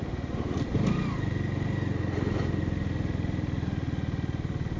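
Honda CBR 125's single-cylinder four-stroke engine running at low revs as the motorcycle rolls slowly onto a forecourt, with a brief rise about a second in.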